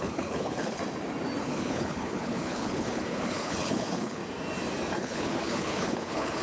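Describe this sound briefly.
Double-stack container well cars of a freight train rolling past, a steady rumble of steel wheels on the rails with some clicking over the joints.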